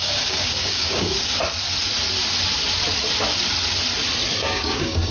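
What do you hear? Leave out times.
Chicken breast pieces sizzling in oil in a frying pan, with a spatula scraping and knocking against the pan as they are stir-fried.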